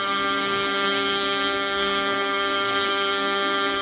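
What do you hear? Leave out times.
AC TIG welding arc from an Everlast Lightning MTS 275 inverter set to 200 Hz with a triangular wave, making a steady buzz pitched at the 200 Hz AC frequency.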